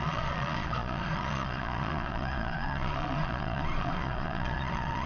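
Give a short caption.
Dirt-track race car's engine running hard at racing speed, heard loud from inside the cockpit, its pitch wavering slightly with the throttle.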